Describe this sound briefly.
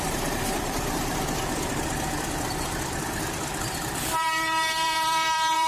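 Metre-gauge YDM-4 diesel locomotive running under load as the passenger train pulls out of the station.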